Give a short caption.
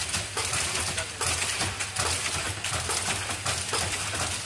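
AmulyaPac SHS-8000 twin-head milk pouch packing machine running: a fast, continuous clatter of clicks and knocks over a steady hiss.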